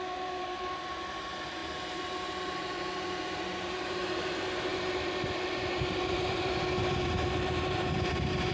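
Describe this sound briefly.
Buell XB12Scg's electric engine-cooling fan running with a steady whine over a whooshing hiss, which the owner finds noisy and long-running.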